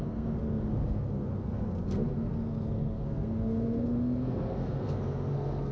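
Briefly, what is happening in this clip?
Porsche 911 GT3's naturally aspirated flat-six engine heard from inside the cabin while driving. The engine pitch climbs and falls several times as the car accelerates and shifts through the gears.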